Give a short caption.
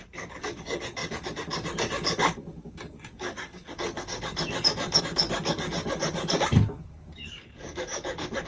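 A small hand file rubbing back and forth on silver in quick, even strokes, flattening the two ends of a ring seat so they meet without a gap for soldering.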